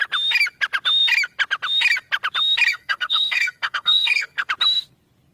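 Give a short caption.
Gray francolin calling.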